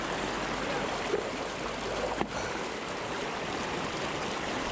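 Shallow river water rushing and churning over stones close to the microphone, a steady loud hiss. A single short knock just under two and a half seconds in.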